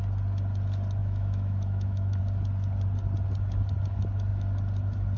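Motorboat engine running steadily: a low, even hum with a fast, regular ticking over it.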